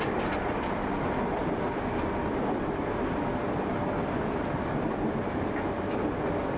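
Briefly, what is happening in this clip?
Running noise of a JR 205 series 600-subseries electric train heard from inside the passenger car.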